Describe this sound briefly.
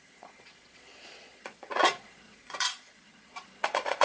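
A clear plastic box being handled.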